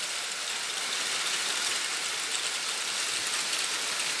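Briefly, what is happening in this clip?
Heavy hail falling, hailstones pelting the ground in a loud, steady, dense noise without letup.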